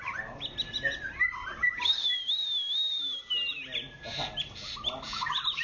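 Several caged white-rumped shamas singing and calling at once: a dense mix of quick chirps and whistled phrases, with one long wavering whistle about two seconds in.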